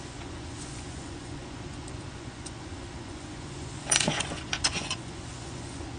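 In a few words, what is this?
screws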